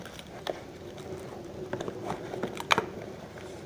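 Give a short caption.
Handling noises at a kitchen counter: scattered small knocks, clicks and light crinkling.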